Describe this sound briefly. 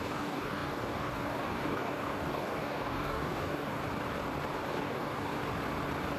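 RC plane's motor and propeller running at a steady pitch in flight, heard through the onboard camera's microphone with rushing wind.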